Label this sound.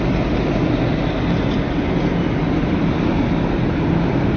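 background rumble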